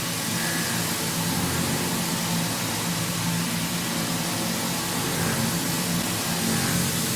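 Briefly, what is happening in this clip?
CNC milling machine with a ball-nose cutter semi-finishing a steel block.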